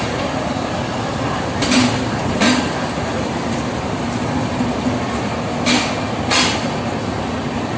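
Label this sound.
train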